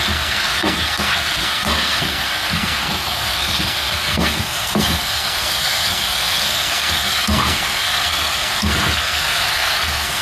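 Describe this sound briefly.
Julienned potatoes and carrots sizzling steadily in oil in a frying pan while being stir-fried with a metal spoon, with irregular clicks and scrapes of the spoon against the pan.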